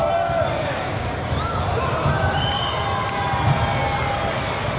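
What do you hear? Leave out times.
Reverberant hubbub of a large hall full of volleyball courts: many people talking and calling out at once, with volleyballs being struck and bouncing on the hard court floor.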